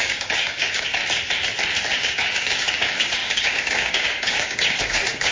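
Applause from a small group of people clapping their hands, starting suddenly and keeping up a dense, even patter.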